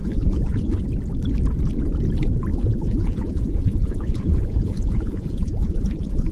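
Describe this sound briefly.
Steady, muffled rush of running water, deep and unchanging, with faint crackling ticks above it.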